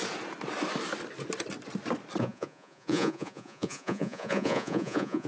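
Cardboard box and packaging being handled: rustling, scraping and a few sharp taps, the loudest about two seconds in.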